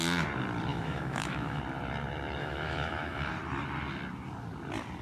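Motocross dirt bike engines revving. The loudest rise and fall of revs is in the first half-second, then a fainter engine drone that keeps going up and down in pitch, with a short click about a second in.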